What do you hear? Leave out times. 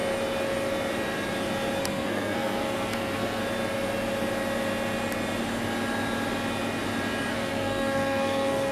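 Gildemeister NEF-CT 40 CNC lathe powered up and idling: a steady machine hum with several held tones.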